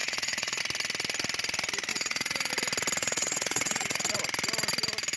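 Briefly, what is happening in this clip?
A jackhammer breaking concrete, hammering rapidly and steadily without a break.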